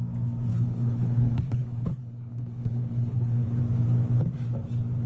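A steady low machine hum, with a few light knocks and clatters as a stack of plastic containers is taken down and handled.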